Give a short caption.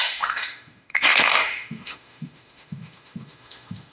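Handling noise close to a phone's microphone: a rustle.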